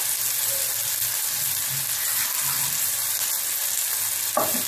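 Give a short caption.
Sliced onions and green chillies sizzling in oil in a kadai, a steady high hiss as they fry on toward golden.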